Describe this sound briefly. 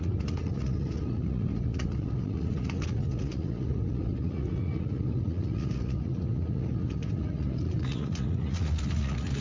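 Cabin noise of an Airbus A320-family jet on final approach: the steady low rumble of engines and airflow.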